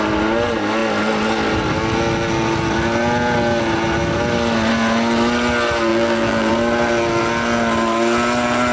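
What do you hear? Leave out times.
Gasoline-engined RC aerobatic plane's engine and propeller.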